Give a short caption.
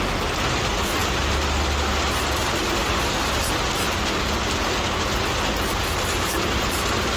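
Steady rain falling, with a low rumble coming and going underneath.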